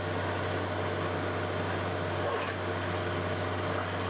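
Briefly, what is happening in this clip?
Borewell drilling rig running steadily: a loud, constant low machine drone that holds even throughout, with a few faint ticks.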